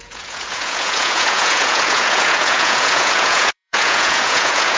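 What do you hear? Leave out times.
Large audience applauding.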